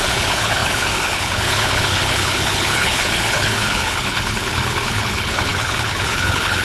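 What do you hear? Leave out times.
Police motorcycle engine running as the bike rides along.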